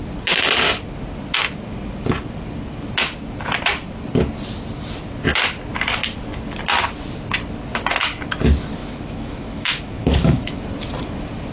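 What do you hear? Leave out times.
Plastic Genius Star puzzle pieces being picked up and clicked into the plastic star-shaped board: a dozen or so sharp clicks and clacks at uneven intervals.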